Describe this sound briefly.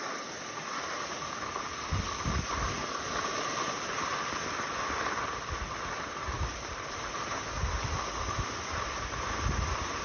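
Skis sliding and scraping over packed snow on a downhill run: a steady hiss.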